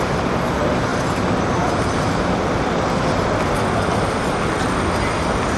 Av. Rio Branco, RJ. - Av. Rio Branco
Av. Rio Branco, height Teatro Municipal. -- Av. Rio Branco, altura do Teatro Municipal.